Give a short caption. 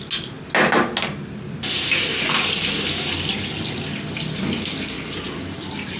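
Bathroom tap turned on and water running into the sink while a face is washed, with a few sharp clicks just before the water starts. After the tap stops there are several short splashes and knocks at the sink.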